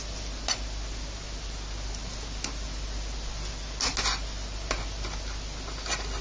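Scattered small clicks and taps of needle-nose pliers and a screwdriver on a HyperX Cloud Alpha headset's earframe and headband joint. The loudest is a sharp double click about four seconds in.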